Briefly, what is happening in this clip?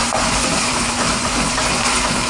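Canned tuna sizzling in olive oil in a non-stick frying pan while a wooden spatula stirs it, with scattered scraping clicks.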